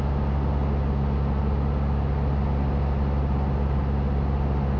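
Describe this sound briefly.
Cessna light aircraft's engine and propeller droning steadily as heard inside the cabin, a constant low hum with no change in pitch or loudness.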